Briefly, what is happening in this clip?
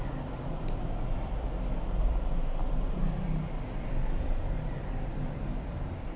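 Steady low rumbling background noise with a faint steady hum running through it.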